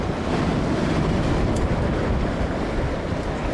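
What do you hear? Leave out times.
Sea surf washing steadily on the shore, with wind buffeting the microphone.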